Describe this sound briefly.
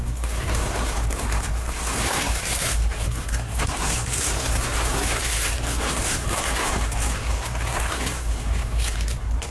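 A crinkly bag being rummaged through by hand, with irregular rustling and sharper crackles now and then.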